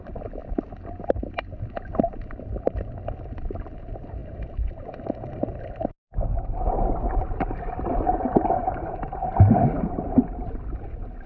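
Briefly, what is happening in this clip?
Underwater sound picked up by a submerged camera: a muffled water rush and gurgling, with many scattered sharp clicks and a few low surges.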